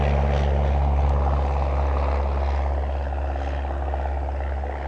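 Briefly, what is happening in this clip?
Cessna 172N Skyhawk's four-cylinder Lycoming engine and propeller.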